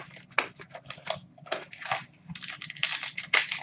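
Hands opening a trading-card box and taking out its wrapped pack: a run of short scrapes and clicks from the box, turning into denser crinkling from about two and a half seconds in as the shiny wrapper is handled.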